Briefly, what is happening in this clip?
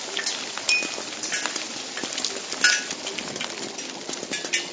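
Pestle knocking and grinding in a stone mortar, pounding a chili paste: irregular sharp clinks, some with a brief ring.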